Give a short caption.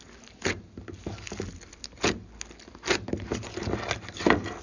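Hands squishing and kneading glossy slime mixed with soft clay, making irregular sticky pops and clicks.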